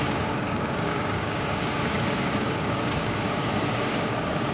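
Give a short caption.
Diesel engine of a Mitsubishi Canter dump truck running while its hydraulic tipper bed is raised to dump soil.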